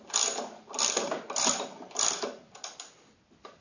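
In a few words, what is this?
ratchet wrench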